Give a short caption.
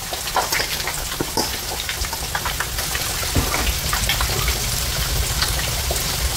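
Chicken pieces deep-frying in oil over low heat: a faint, steady crackle with a few sharper pops.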